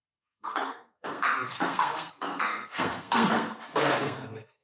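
Table tennis rally: the celluloid ball clicking off bats and the table in quick succession, about two to three strikes a second, starting about half a second in. Each click rings briefly in the room.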